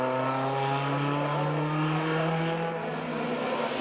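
Racing car engine pulling hard through one gear as it drives away, its pitch rising steadily for about three seconds before it fades. A single sharp click comes right at the start.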